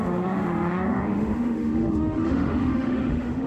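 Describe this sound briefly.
Several autograss saloon cars racing on a dirt oval, their engines revving hard, the notes rising and falling as the cars accelerate and lift through the bends.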